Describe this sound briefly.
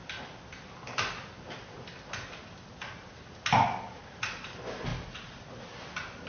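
Light irregular clicks and taps of small plastic toy pieces being handled and fitted together.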